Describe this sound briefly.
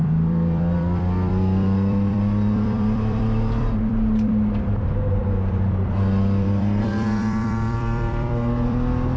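BMW race car's engine at sustained high revs, heard from inside the stripped-out cabin, its pitch climbing slowly through long pulls.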